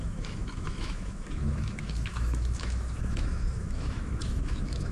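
A person chewing a mouthful of cooked mopane worms and pap, with scattered small clicks from the mouth.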